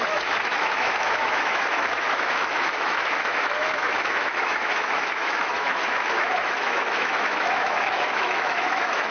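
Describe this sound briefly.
Theatre audience applauding steadily.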